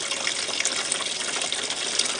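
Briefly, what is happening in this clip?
Engine coolant, thin as water, pouring in a steady stream from a disconnected lower coolant hose under a Mercedes CLA 220 CDI and splashing below, with a couple of light knocks.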